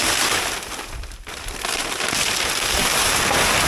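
Plastic sheeting crinkling and rustling as it is pulled off a wire cage and bundled. It eases off briefly about one and a half seconds in, then comes back with a louder crackle near the end.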